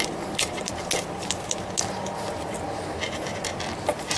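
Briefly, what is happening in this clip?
Sharp plastic clicks and taps of an 18650 lithium-ion cell being fitted into a plastic single-cell battery holder against its spring contact.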